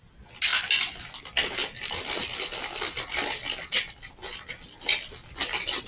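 Hands rummaging out of sight for a toy foam letter: continuous rustling and crinkling with small clicks, starting about half a second in.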